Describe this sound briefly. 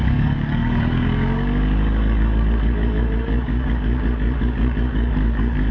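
Sport motorcycle engine running at low revs, heard close up from the bike's tail as it is ridden slowly.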